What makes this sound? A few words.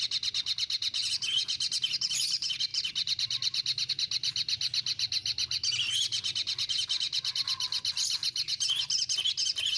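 nestling bird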